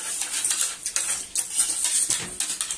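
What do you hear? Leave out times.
Eating sounds during a race to finish egg rolls: rapid, irregular crisp clicks and clatter of plates and utensils.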